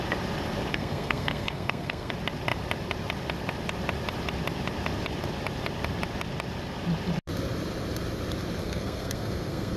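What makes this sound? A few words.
stone pounding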